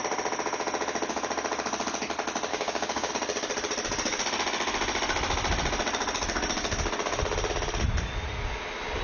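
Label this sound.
jackhammer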